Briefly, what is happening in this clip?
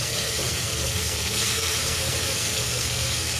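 Hilsa fish steaks sizzling as they fry in hot oil in a non-stick frying pan.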